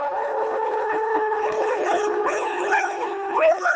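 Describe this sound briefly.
A beagle howling.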